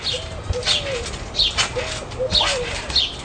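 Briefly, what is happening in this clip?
Trampoline in use.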